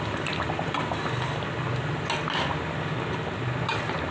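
Metal spoon clinking against a cooking pot while stirring curry: four sharp knocks, two of them close together midway, over a low steady hum.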